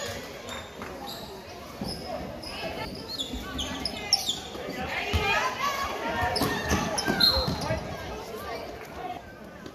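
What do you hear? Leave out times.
A basketball being dribbled and bouncing on a hardwood gym floor, with repeated sharp thumps throughout. Voices of players and spectators call out and chatter, all echoing in a large gym.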